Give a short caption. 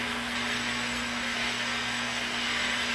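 Front-loading washing machine in its wash cycle: the motor hums steadily as the drum turns and soapy water sloshes over the laundry.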